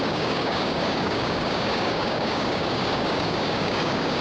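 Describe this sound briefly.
Steady, loud rush of wind and road noise from a car being driven.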